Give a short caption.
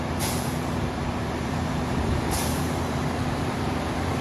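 Diesel power pack of a self-propelled modular transporter running steadily with a low drone.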